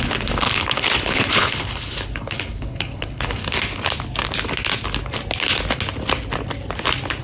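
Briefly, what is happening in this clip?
Crinkly plastic wrapper of a Chupa Chups Belt sour candy strip crackling as it is handled and turned over, in irregular bursts with a few quieter pauses.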